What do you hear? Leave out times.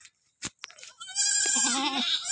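Barbari goats bleating.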